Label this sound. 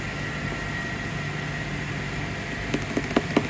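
spoon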